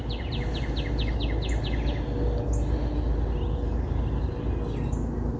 Soundscapes > Nature
Birds singing with distant jets and quiet air.